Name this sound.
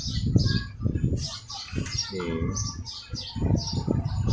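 bird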